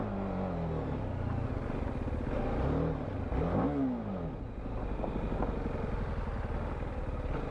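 TVS Apache RR310's single-cylinder engine on a slow ride over a dirt track: the revs fall near the start, rise and drop quickly about three and a half seconds in, then settle into steady low running.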